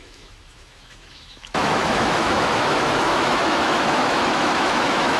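Heavy rain falling on a paved yard, a steady hiss that starts abruptly about one and a half seconds in, after a short stretch of faint outdoor ambience.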